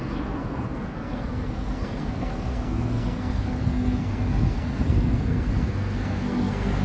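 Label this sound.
road traffic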